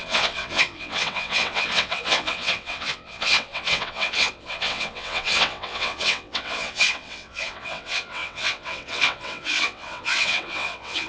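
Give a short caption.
Wooden board being sanded by hand with sandpaper.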